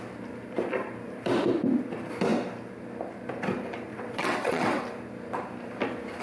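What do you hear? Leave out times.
A golden retriever chewing and tearing at a flattened cereal-box cardboard.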